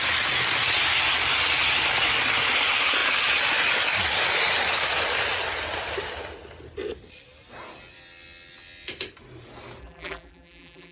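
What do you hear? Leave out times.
HO-scale model train running on sectional plastic-roadbed track: the motor whirs and the wheels clatter over the rail joints.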